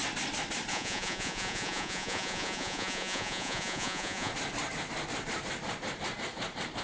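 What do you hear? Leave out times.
Two steam locomotives, Sierra Railway No. 28 and M.C.R.R. No. 18, double-heading a passenger train past at close range, their exhaust chuffing in a rapid, even beat.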